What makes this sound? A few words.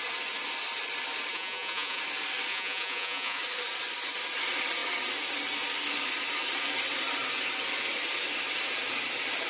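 band sawmill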